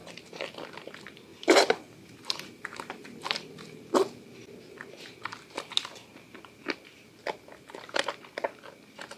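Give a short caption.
A hand squishing and kneading thick soap lather, with wet squelches and irregular crackling pops of foam.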